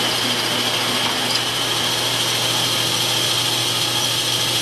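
Metal lathe running steadily while a carbide tool cuts a spinning steel workpiece under flood coolant: a constant low hum with a steady high whine over a noisy hiss.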